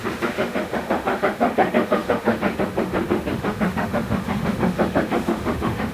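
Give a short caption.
BR Standard Class 4MT two-cylinder steam locomotive working under power.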